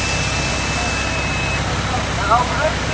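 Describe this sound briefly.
Fire engines' diesel engines and pumps running steadily: a continuous low drone with a thin, steady high-pitched whine over it.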